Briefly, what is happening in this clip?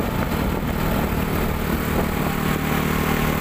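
A vehicle engine running steadily while driving along a road, with road noise and a faint whine that drifts slightly in pitch.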